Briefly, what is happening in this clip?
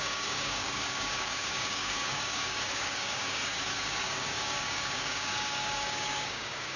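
Steady rushing hiss of water circulating through an indoor koi vat's filtration system.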